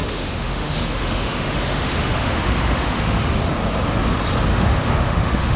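A vehicle passing along the street. Its noise swells to a peak about four and a half seconds in and eases off near the end, with wind rumbling on the microphone.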